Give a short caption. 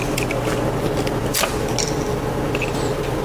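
Steady low room hum with a few faint clicks and rustles of small objects being handled.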